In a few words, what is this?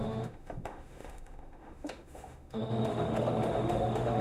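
sewing machine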